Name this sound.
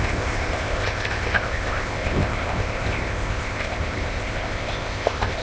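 tractor engine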